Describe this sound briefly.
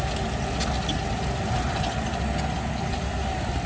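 A bulldozer's diesel engine running steadily under work, with a few sharp clicks now and then.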